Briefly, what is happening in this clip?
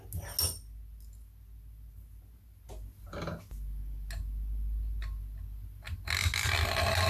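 A hand saw cutting through a thin aluminium plate clamped in a vise, in two spells of fast scraping strokes.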